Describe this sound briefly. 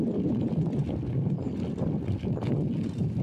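Wind buffeting a phone's microphone while riding along a road, a rough rumbling noise.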